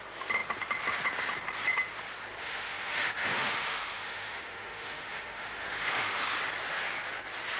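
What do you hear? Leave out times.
A yacht's deck winch being cranked.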